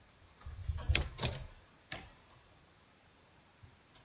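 Handling noise from the crocheted work and hook being moved: a short cluster of faint clicks and a low bump about a second in, then one more click.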